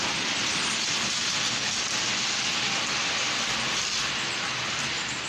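H0-scale model freight train, a diesel locomotive and its wagons, running on the layout track past the microphone: a steady rushing rattle of wheels on the rails. It grows louder in two stretches, about half a second in and again near three and a half seconds in.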